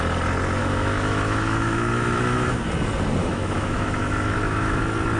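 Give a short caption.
Suzuki Gixxer's single-cylinder engine under way.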